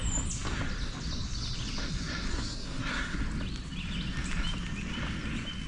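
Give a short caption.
Wild birds chirping and calling, with a few short high downward-sliding notes, over a steady low rumble from the moving bicycle on the dirt trail.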